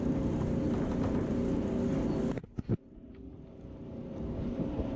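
A steady engine hum that breaks off abruptly about two and a half seconds in, with a couple of clicks, then comes back gradually over the next two seconds.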